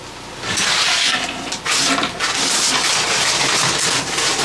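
Hands working the black 3D-printed plastic parts of a small hexapod robot frame: irregular rustling and scraping with light plastic clicks as wires are pushed down into the body. It starts about a second in, after a brief hush.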